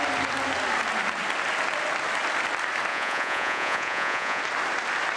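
A crowd applauding steadily, with a voice or two calling out in the first second.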